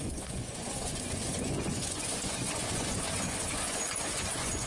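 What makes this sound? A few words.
horse hooves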